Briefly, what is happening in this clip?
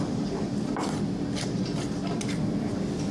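Metal spatula clinking against a glass jar and a glass beaker while scooping and tapping out calcium oxide powder: about ten sharp, irregular clinks, some with a short glassy ring, over a steady low hum.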